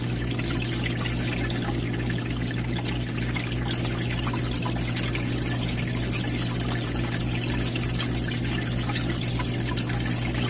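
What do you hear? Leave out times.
Aquarium water trickling and splashing steadily at the surface where the tank's circulation tubing enters, over a constant low hum.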